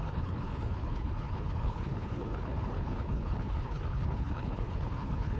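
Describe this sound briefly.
Wind rushing over a bike-mounted action camera's microphone while riding a road bicycle at speed, with steady road noise. A constant mid-pitched hum runs through it.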